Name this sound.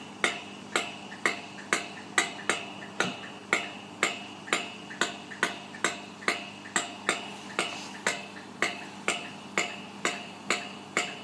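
electric train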